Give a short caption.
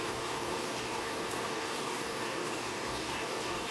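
Aquarium water circulating steadily: the continuous trickle and splash of the tank's filtration, with a faint steady hum under it.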